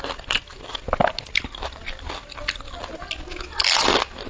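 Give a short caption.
Close-up crunching and chewing of fuchka (panipuri): crisp fried puri shells cracking between the teeth in a run of short crackles.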